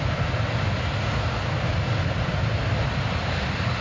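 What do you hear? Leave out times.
Rolls-Royce Trent 772 turbofans of an Airbus A330-342 at takeoff power during the takeoff roll.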